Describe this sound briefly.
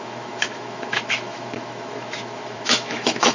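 Small plastic clicks and scrapes as a flathead screwdriver pries around the edge of a plastic remote control case.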